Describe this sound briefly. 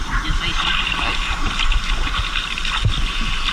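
Small waves washing on a sandy shore, with gusts of wind rumbling on the microphone.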